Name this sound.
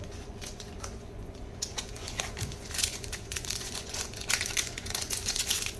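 foil wrapper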